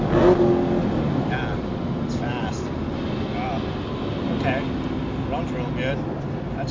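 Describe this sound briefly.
Hennessey 1200 hp Camaro ZL1 1LE, its 416 stroker V8 with an LT5 supercharger, accelerating hard at wide-open throttle. The engine pitch climbs steeply through three gears.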